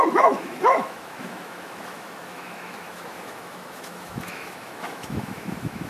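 A dog barking about four times in quick succession, then falling quiet. A few soft low thuds follow near the end.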